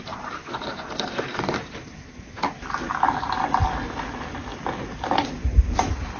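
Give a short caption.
Hot water poured from an Arçelik electric kettle into a glass of tea.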